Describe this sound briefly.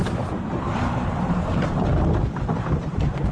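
Knocks and rustling as a canoe is handled and stepped into among brush, over a steady low rumble.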